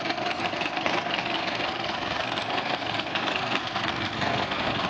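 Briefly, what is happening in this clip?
Vespa GS VS1's two-stroke single-cylinder engine idling steadily.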